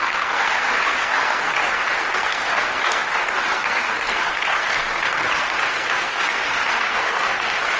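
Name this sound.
audience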